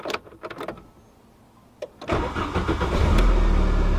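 A few light clicks, then about two seconds in the Volkswagen Golf's engine cranks briefly, catches and settles into a steady idle. It is being started to check whether reseating the loose spark plug wires firmly on the plugs smooths its running.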